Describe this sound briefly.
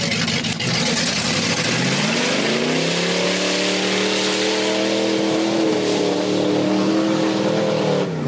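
A mud-bog truck's engine revving hard as it powers through a mud pit.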